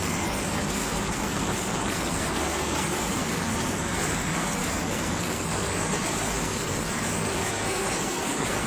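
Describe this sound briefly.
A group of drums played with sticks in loud, continuous drumming, heard as a dense, steady din without gaps.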